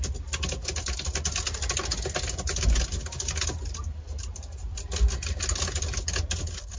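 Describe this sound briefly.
Fast typing on a keyboard used with an iPad.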